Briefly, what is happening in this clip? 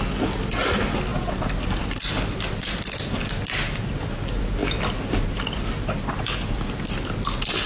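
Chewing and biting of marinated prawns, with sharp, irregular cracks and crackles as the prawn shells are pulled apart by hand.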